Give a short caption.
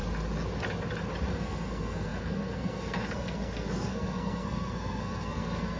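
JCB backhoe loader's diesel engine running steadily under load as the backhoe bucket drags and levels loose soil, with scattered sharp knocks from the bucket and arm.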